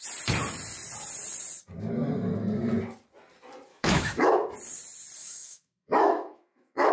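A dog barks three times in the second half: one bark about four seconds in and two short barks near the end. Before them comes a long harsh scraping noise.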